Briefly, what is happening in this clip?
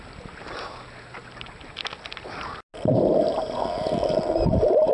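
Underwater water noise around a camera swimming with a pod of dolphins: steady gurgling and rushing.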